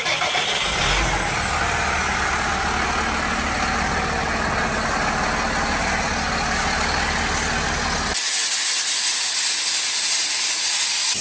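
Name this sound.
tractor engine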